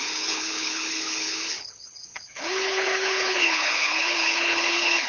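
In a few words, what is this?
RC excavator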